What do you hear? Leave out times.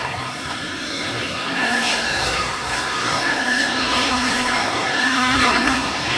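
A 90-size glow-engine RC helicopter flying 3D aerobatics: the engine and rotor run steadily, their pitch rising and falling as the model manoeuvres.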